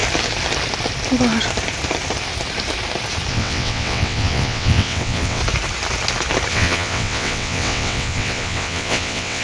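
Steady rain falling on the forest around the camp, an even hiss of drops.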